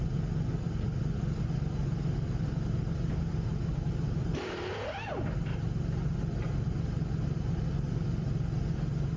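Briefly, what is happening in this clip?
An engine running steadily.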